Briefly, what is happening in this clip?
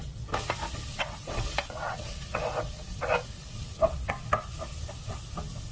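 Onions and carrots sautéing in butter in a stainless steel pot: a steady sizzle, with a spatula scraping and clicking against the pot many times.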